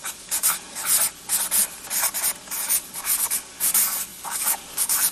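Felt-tip marker writing on flip-chart paper: a faint run of short, quick strokes as words are written out.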